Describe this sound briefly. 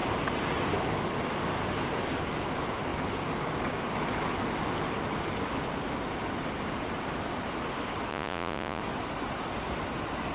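Steady rushing noise of wind on the microphone and distant ocean surf, even throughout, with no distinct events.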